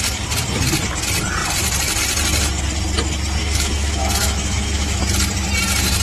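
Steady low engine rumble, louder from about two seconds in, with a few faint chirping calls near the end.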